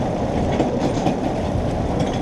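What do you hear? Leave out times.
Compact tractor's engine running steadily while mowing, with scattered clanks and rattles through it.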